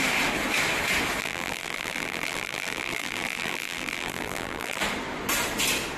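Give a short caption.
Hand saw cutting through a laminate flooring trim strip with quick back-and-forth strokes.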